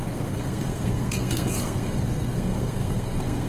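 Fingers gathering and pressing rice on a metal plate, with a few sharp clicks against the plate, one about one and a half seconds in and another near the end, over a steady low hum.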